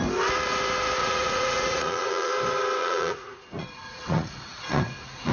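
Steam locomotive whistle: one long blast of about three seconds over hissing steam, its pitch rising slightly as it opens. It then drops to a quieter hiss with soft chuffs about every half second.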